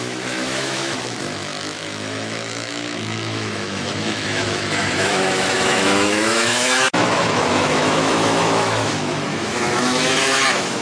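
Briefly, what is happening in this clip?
Classic racing motorcycles going past one after another at speed, engine notes climbing and dropping repeatedly as they accelerate, shift gear and pass.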